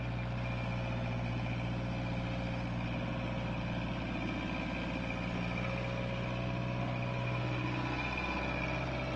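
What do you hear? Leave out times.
Genie telehandler forklift's engine running steadily at low speed while it tows a truck on a chain.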